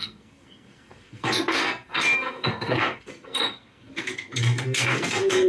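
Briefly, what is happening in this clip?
Dishes and kitchenware clinking and clattering as they are handled, a string of sharp knocks and clinks throughout, with voices talking in between.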